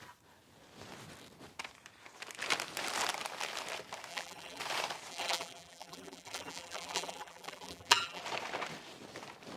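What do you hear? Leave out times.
Zip-top plastic bag crinkling and rustling as dry, freeze-dried egg slabs slide off a metal tray into it.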